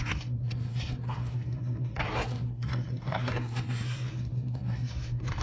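Sheets of watercolor paper being handled, rustling and sliding across a tabletop in short scattered bursts, over a steady low hum.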